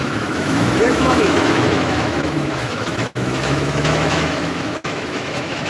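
Voices of a gathered crowd talking over a steady, loud rumbling noise; the sound cuts out briefly twice.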